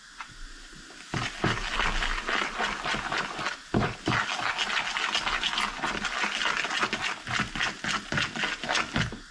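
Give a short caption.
Whisk beating thick beer batter in a plastic mixing bowl.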